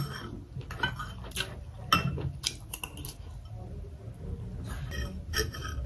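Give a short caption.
Metal spoon clinking and scraping against a porcelain bowl, many short clinks scattered through, with chewing between them.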